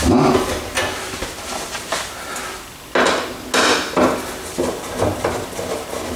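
Metal parts of a TV wall bracket and its screws being handled and screwed at the back of a TV: a dull thump about half a second in, then a few sharp clicks and small ticks.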